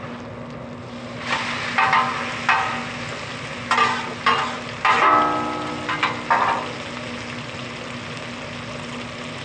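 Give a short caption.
Jeon frying on an oiled griddle, a steady sizzle with a low hum underneath. A metal utensil scrapes and taps against the pan in bursts.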